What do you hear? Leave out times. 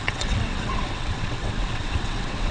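Steady rush of a river running over a gravel riffle.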